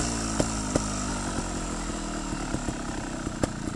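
Scorpa trials motorcycle engine running at a low idle, its pitch drifting slightly down as it gradually gets quieter, with scattered sharp clicks over it.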